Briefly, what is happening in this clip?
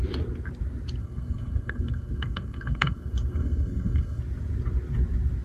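Scattered small clicks and taps of a transmission valve part being worked into its bore in an AX4S aluminium valve body.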